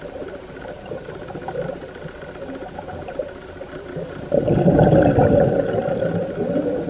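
Scuba diver's breathing through a regulator underwater: a quieter stretch, then about four and a half seconds in a loud spell of exhaled bubbles gurgling past the microphone for about two seconds before fading.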